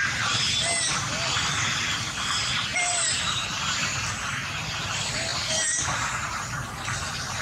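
Four short chirping animal calls, each a brief arched note, the third the longest, over a steady outdoor background hum.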